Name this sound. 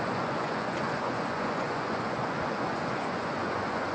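creek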